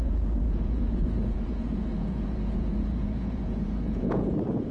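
Steady low rumble of a boat under way, with wind blowing on the microphone, and two short louder surges near the end.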